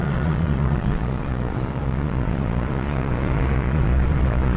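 Jet engines of a Boeing 767 rolling out on the runway just after touchdown: a steady low rumble.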